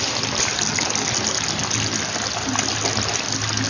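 Coconut-milk stew simmering in a wok, a steady bubbling hiss with many small pops.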